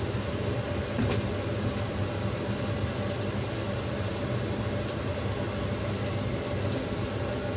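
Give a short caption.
Steady hum of an electric appliance motor running throughout.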